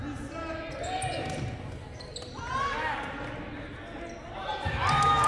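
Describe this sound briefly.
Players' and spectators' voices calling out and echoing in a large gymnasium during a volleyball rally, with scattered sharp hits and bounces of the ball.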